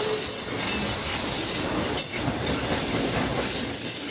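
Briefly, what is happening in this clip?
Double-stack intermodal freight cars rolling past: steel wheels rumbling over the rails, with thin high-pitched wheel squeals coming and going.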